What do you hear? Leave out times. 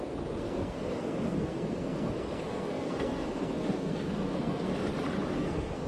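Turbulent river water pouring over a low-head dam and churning through the rocks below it: a steady, deep rushing with no break.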